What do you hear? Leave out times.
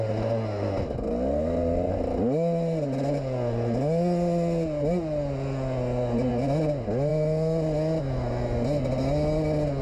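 KTM EXC two-stroke dirt bike engine revving hard under riding, its pitch climbing and dropping back over and over.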